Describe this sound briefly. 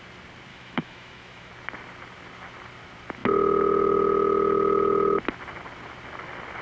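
A 1970s Bell System long-distance call heard down the line. A few switching clicks come as the call is routed through a 4A toll switch, with no multifrequency tones.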